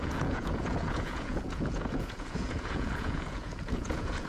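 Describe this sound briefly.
Electric mountain bike riding fast down a steep dirt trail: wind rushing over the camera microphone, with knobby tyres rolling on dirt and frequent clicks and rattles from the bike over the rough ground.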